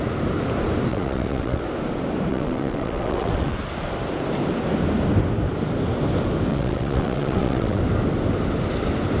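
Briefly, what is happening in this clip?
Rough sea surging and breaking white over the rocks, a continuous wash of surf that swells and eases with the waves, with wind buffeting the microphone.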